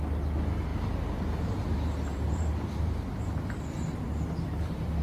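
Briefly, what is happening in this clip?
Outdoor harbour ambience: a steady low rumble.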